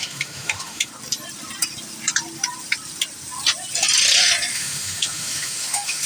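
Flat metal spatulas clicking and tapping on a large iron griddle of frying shami kababs. A louder burst of sizzling comes a little after three and a half seconds in.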